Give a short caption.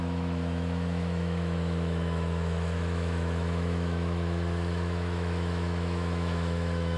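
Ventrac 4520 compact tractor's engine running steadily at a constant speed, with a slight waver in pitch now and then.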